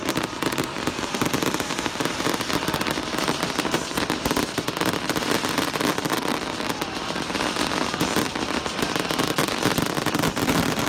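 Fireworks display going off in a loud, unbroken barrage of rapid bangs and crackles.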